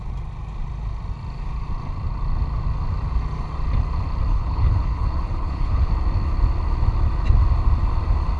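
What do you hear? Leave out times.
Motorcycle engine running steadily under way, with a rough wind rumble on the camera microphone.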